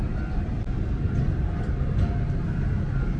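Boat engine running: a steady low rumble with a faint high whine over it.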